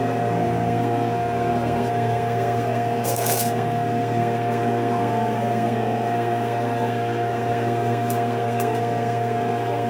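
Steady mechanical hum from a running appliance, with a few constant tones, a brief crackle about three seconds in and faint clicks near the end.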